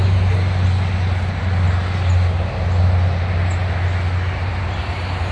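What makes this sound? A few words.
engine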